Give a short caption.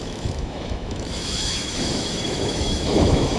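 Tica Talisman 3500 spinning reel's drag ticking and buzzing in spells as a hooked fish pulls line off against it, the fish being what the angler takes for a big giant trevally. Underneath is a steady rush of surf.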